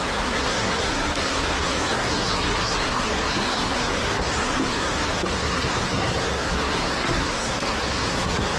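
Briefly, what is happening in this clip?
Steady rushing noise with a few faint clicks and, a couple of times, faint high trills.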